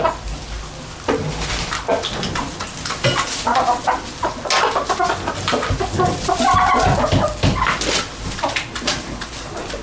Court-St.-Étienne, Belgique - Chicken life
Recording of the chicken secret life during one hour. I put a recorder in a small bricks room, where chicken are, and I went elsewhere.
Court-St.-Étienne, Belgium, 7 February 2017, ~11:00